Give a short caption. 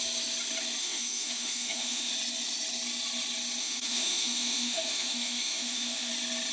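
Small benchtop wood band saw running, its blade cutting a curve through a wooden board, a steady motor hum with the hiss of the cut.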